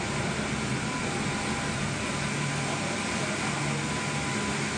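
Steady running noise inside a moving mountain passenger car: an even rushing hiss over a low hum, with a faint steady whine.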